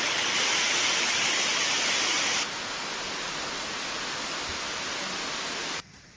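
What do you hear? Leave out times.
Small waterfall spilling down a rock face: a loud, steady rush of water. The sound cuts abruptly a few times, first to a quieter rush of a shallow stream.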